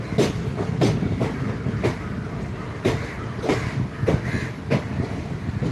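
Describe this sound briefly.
Passenger train coach running, heard from its open doorway: a steady low rumble with frequent, irregularly spaced clacks of the wheels over the rail joints.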